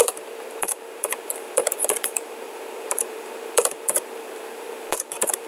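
Typing on a computer keyboard: irregular sharp keystroke clicks, some single and some in quick short runs with pauses between, over a faint steady hum.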